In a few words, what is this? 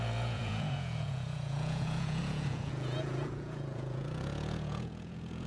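trike engine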